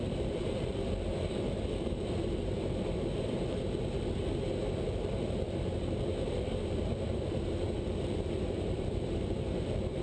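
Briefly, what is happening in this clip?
Cessna 172's piston engine and propeller running steadily, heard from inside the cabin as the plane descends toward the runway.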